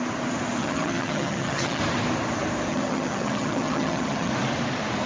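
Steady road traffic noise from a wide multi-lane road: the continuous rush of tyres and engines of passing cars and trucks, with a low engine hum underneath.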